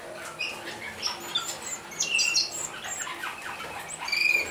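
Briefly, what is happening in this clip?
Nestling European goldfinches begging for food with continuous rapid, high-pitched chirps and squeaks while the parent birds feed them in the nest.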